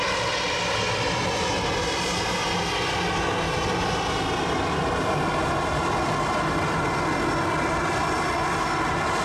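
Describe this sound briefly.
Airbus A319 twin-engine jet arriving to land, its engines whining over a dense low rumble.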